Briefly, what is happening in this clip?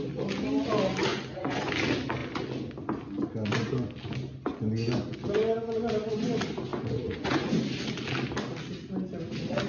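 Mahjong tiles clacking against one another as players shuffle them by hand across a table mat: a dense, irregular run of small clicks and knocks, with people talking over it.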